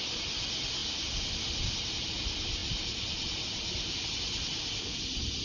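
A steady, high, shimmering hiss from a distant chorus of bear cicadas (kumazemi) singing together, with a low rumble underneath. The sound drops out briefly near the end and comes back louder.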